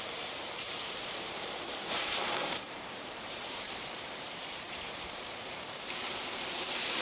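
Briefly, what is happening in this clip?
Water spraying with a steady hiss from a hose onto a slab of dry concrete mix, soaking it in place.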